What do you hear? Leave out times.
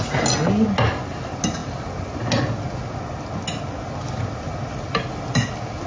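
A metal fork clinking and tapping against ceramic plates as fried picarones are lifted and moved: a string of separate sharp taps.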